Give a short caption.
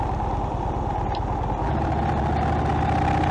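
Motorcycle running at road speed, with a steady rush of road and wind noise picked up by a camera on the fairing.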